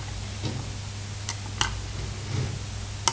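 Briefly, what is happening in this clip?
Irregular small clicks and ticks of metal bolts, nuts and a screwdriver knocking against acrylic plates as a scale is screwed together by hand, over a steady low hum.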